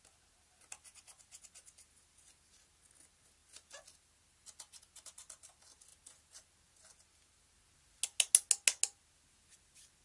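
Small metal tool scraping and breaking up pressed eyeshadow in a plastic palette, with light scratches and clicks. A little after seven and a half seconds in comes a quick run of about six sharp taps, the loudest sound.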